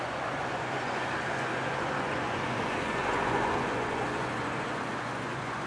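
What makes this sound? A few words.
traffic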